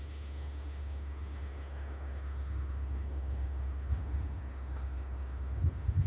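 Crickets chirping in a steady run of short, high-pitched pulses over a low rumble. A few louder low rumbling bumps come about five and a half seconds in.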